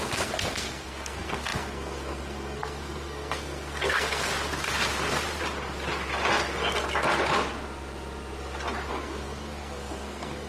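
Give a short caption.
Excavator demolishing a wood-frame cottage.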